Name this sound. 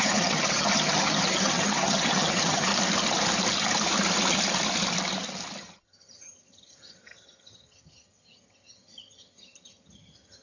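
stream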